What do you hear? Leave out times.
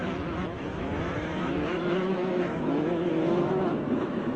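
Several motocross motorcycle engines revving together, their overlapping pitches rising and falling.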